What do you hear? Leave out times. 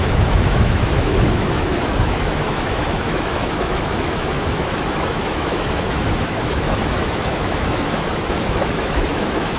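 Large waterfall cascading into a pool: a steady rushing of falling water.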